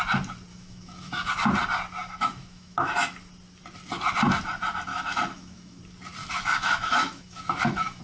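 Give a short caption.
Kitchen knife chopping vegetables on a wooden cutting board.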